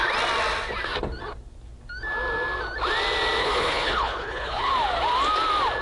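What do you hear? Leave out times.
Cordless drill driving 3-inch screws through a metal mounting plate into a wooden door jamb.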